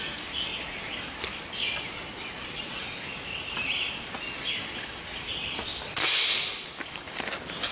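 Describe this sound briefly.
Birds calling in the canopy over a steady high insect whine.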